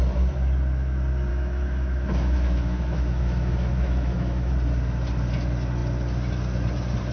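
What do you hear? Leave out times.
Bobcat S130 skid-steer loader's diesel engine running steadily under work, its tone shifting a couple of times.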